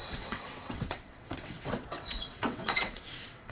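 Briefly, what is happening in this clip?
Handling noise from a phone being carried and moved: scattered knocks, clicks and rustles.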